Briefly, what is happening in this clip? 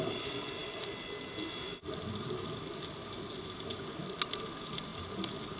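Scuba diver breathing through a regulator underwater.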